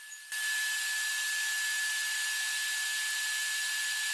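DeWalt miter saw switched on about half a second in and running at full speed with a steady high whine, its blade spinning free as the head is lowered toward a Baltic birch plywood board.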